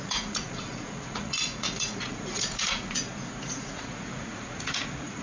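Scattered light metallic clinks and taps, about eight short sharp clicks, from the metal engine-mount hardware and bike-engine parts being handled and fitted, over a steady low hum.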